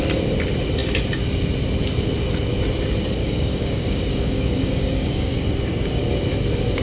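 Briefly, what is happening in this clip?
Scattered clicks and clacks of hard plastic toy vehicle parts being handled.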